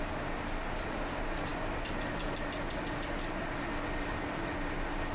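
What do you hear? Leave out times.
Steady loud rush of a commercial kitchen's ventilation running, with a faint hum.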